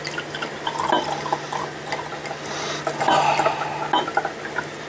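Nearly flat 1964 champagne being poured from the bottle into a glass, the flow faint and without fizz, with three light clinks of glass, about a second in, at about three seconds and at about four seconds.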